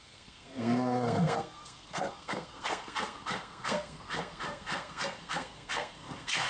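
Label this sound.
polar bear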